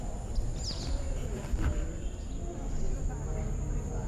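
Outdoor garden ambience: a steady high-pitched insect drone, with one short falling bird chirp about a second in and faint voices in the background.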